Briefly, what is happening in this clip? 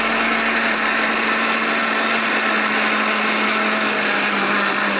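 Electric countertop blender switched on and running at a steady speed, puréeing raw mango, garlic, mint and chilies with a little water into a chutney.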